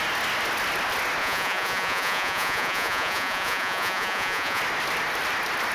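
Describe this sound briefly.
Audience applauding loudly and steadily.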